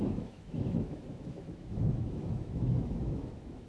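Rolling thunder: a low rumble that starts suddenly and swells and fades several times, over a faint hiss of rain.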